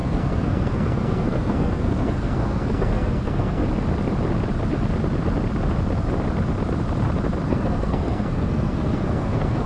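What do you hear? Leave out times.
Steady rush of wind over a camera mounted on a hang glider's wing in flight: a continuous low noise with no breaks.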